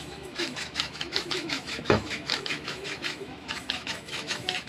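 Stainless steel pepper grinder being twisted over a bowl, a rapid run of grinding clicks at about five a second, with one knock about two seconds in.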